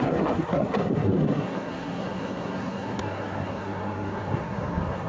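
Gusty rumbling for about the first second and a half, then a steady low engine hum.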